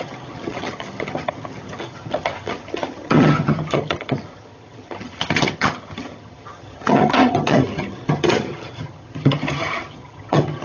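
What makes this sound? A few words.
water tap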